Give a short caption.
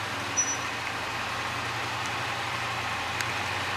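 Engine idling steadily under the hiss of rain.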